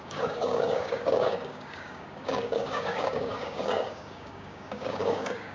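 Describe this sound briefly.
Wooden spoon stirring thick rice gruel in an earthenware pot, scraping around the inside in five or six rhythmic strokes.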